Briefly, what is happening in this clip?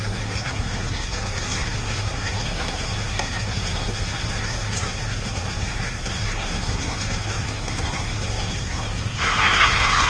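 Water from a PVC return pipe pouring and splashing steadily into a pool pond, with a steady low hum underneath.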